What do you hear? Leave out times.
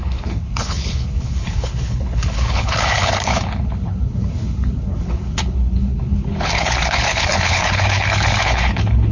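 Sucking an iced drink up a wide straw: three long slurping draws.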